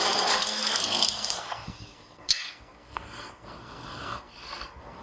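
Seasoning dispensed from a red container over a pot of soup: a loud rasping rattle lasting about a second and a half, then a single sharp click about two seconds in, followed by softer handling noises.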